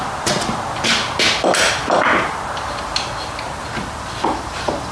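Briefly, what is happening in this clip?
Scattered metallic clinks and knocks of hand tools and parts being handled on a car's front suspension and wheel-arch metal.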